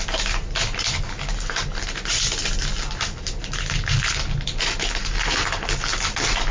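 Foil wrapper of a Panini Mosaic soccer trading-card pack crinkling and rustling as the pack is opened, in a string of irregular rustles and small clicks.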